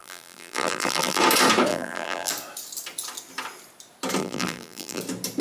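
Metal parts and tools clattering and rattling in irregular bursts, loudest a second or so in and busy again in the last two seconds, as hands work on a car door's lock hardware.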